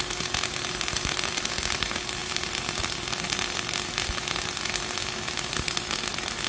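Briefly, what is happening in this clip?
Flux-cored arc welding on carbon steel plate: the arc crackles steadily and continuously as the bead is laid, with a faint steady hum underneath.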